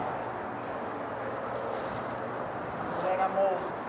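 Steady background noise with a faint low hum at an open tire-shop bay, and a faint voice briefly near the end.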